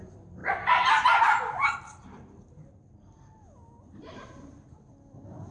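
Dog barking: a quick run of loud barks lasting about a second, then quiet.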